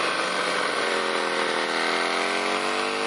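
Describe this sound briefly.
Motorcycle engine running under way: the note holds steady, dips as the bike slows.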